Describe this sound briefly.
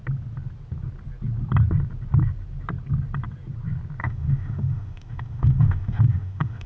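Water slapping against the hull of a small fishing boat, an uneven low rumble with scattered sharp knocks and clicks.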